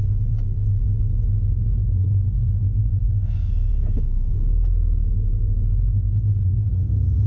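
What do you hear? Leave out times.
Steady low rumble of a MINI Cooper S F56 on the move, heard inside the cabin: engine and road noise.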